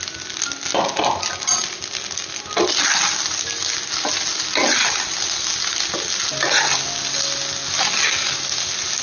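Fried rice and shredded cabbage sizzling in a hot pan while a spatula stirs and tosses them, with about five louder scraping strokes spaced a second and a half to two seconds apart.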